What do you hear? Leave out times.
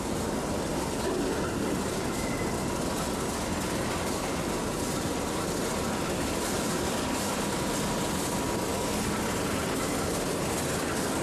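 CC 201 diesel-electric locomotive engine running during slow shunting, growing steadily louder as the locomotive draws close.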